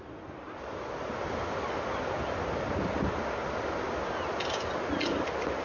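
Steady rushing wind on the microphone mixed with the wash of surf, with a few faint clicks near the end.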